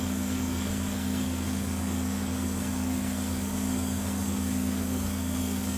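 Steady hum of a small electric motor under an even airy hiss, from an airbrush painting setup; it holds unchanged throughout.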